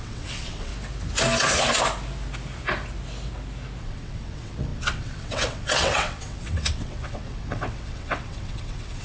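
Clear plastic cake mould crinkling and clicking as it is pulled off a tiered cream cake. A burst of rustling comes about a second in, then scattered lighter clicks and rustles, over a faint steady low hum.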